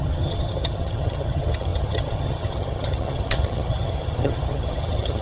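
Ribbed metal fiberglass laminating roller worked back and forth over a wet epoxy and 1708 biaxial cloth patch, giving scattered clicks and light rattles as it rolls the resin into the cloth to saturate it. A low rumble runs underneath and fades toward the end.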